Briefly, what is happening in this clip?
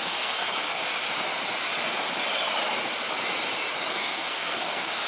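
Express passenger train passing close at speed behind a KAI GE CC206 diesel-electric locomotive.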